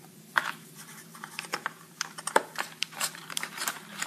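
A Jefferson nickel being pressed into its slot in a cardboard coin folder: scattered small clicks and scratches of the coin and board being handled, getting busier toward the end.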